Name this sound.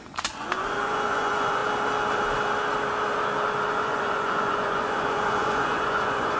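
heat gun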